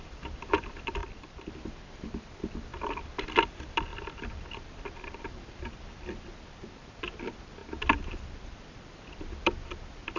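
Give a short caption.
Irregular light taps and clicks, a dozen or so scattered unevenly and some in quick little clusters, over a faint low rumble.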